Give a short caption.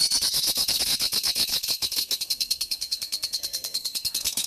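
Lovebirds chattering.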